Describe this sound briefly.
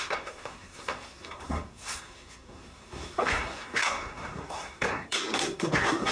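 Hand ice auger being sharpened and handled: irregular short scraping strokes of a sharpener on the steel blades, mixed with metallic clinks and knocks of the auger and tools against a wooden table.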